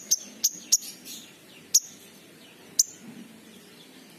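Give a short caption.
Caged sunbird (king konin) calling: runs of sharp, high, rapid chirps in bursts, with short pauses between.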